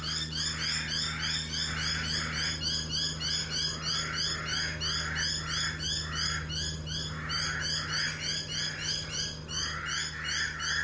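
A steady chorus of short rhythmic animal calls, about four a second, with a slower pulsing call beneath, over a constant low hum.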